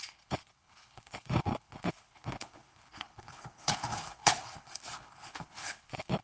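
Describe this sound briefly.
Small credit-card folding knife cutting and scraping through packing tape on a cardboard box.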